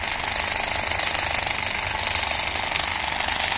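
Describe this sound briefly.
Small DC motor driving a homemade mini V-twin model engine through a rubber belt: a fast, steady mechanical rattle of the motor and the turning crank and pistons.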